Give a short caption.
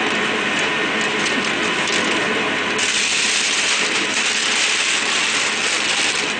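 Supermarket background noise under steady hiss.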